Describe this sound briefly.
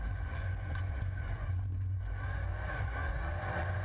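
Rallycross car's engine at race pace, heard from inside the cabin: the revs climb and drop again and again through gear changes and corners over a constant low drone.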